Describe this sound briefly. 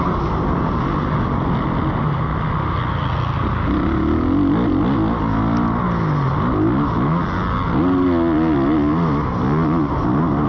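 Motocross bike engine heard from on board at racing speed, revving up and dropping back again and again as the rider accelerates and shifts.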